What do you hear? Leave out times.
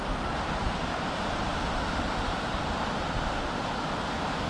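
Steady rushing of a fast white-water river, with wind buffeting the microphone as a fluttering low rumble.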